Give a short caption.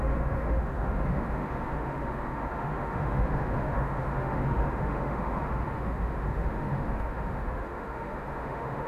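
A car's engine and tyre and road noise heard from inside the cabin while driving at road speed: a steady low drone with a rushing hiss over it.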